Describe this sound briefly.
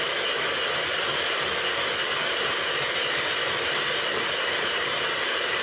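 Electric hand mixer with a single whisk beater running steadily at constant speed, beating egg yolks in a glass bowl until they lighten in colour. The motor's even whir carries a faint high whine.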